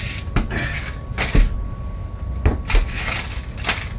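Plastic blister packs of fishing lures being handled and sorted, crackling as they are picked up and clicking as they are dropped onto the pile and the teak deck, about seven sharp clicks over four seconds. A faint steady high tone sits underneath.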